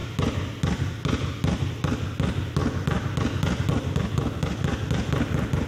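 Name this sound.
basketball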